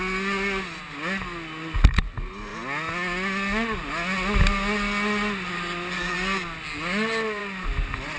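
Small two-stroke engine of a KTM 65 motocross bike, heard from the rider's helmet camera, revving up and falling back again and again as it is raced around the track. Sharp knocks as the bike lands off a jump, the loudest about two seconds in, with a few more later.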